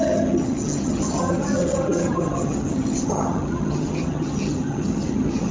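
Marker pen writing on a whiteboard: faint, short scratchy strokes with the odd brief squeak as a word is written out.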